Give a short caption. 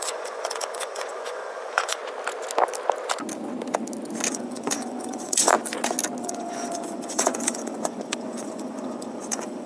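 Small plastic building bricks clicking and rattling as they are handled and pressed together onto a red brick model.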